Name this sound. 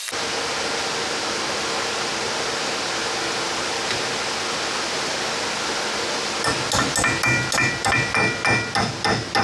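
hammer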